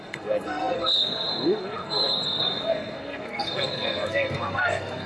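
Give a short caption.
Busy wrestling-arena ambience: referee whistles blowing from other mats in several held, slightly trilling blasts, over crowd chatter and scattered thumps.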